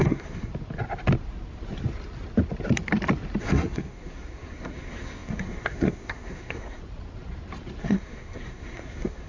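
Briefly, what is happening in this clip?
Handling noise from a camera and a person shifting about inside a car's cabin.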